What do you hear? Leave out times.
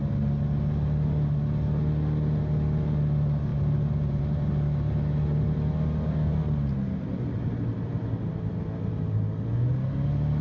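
Racing two-stroke Mercury MK28 outboard on a small hydroplane running at speed, loud and steady. Its pitch falls and climbs back several times as the throttle is eased and opened.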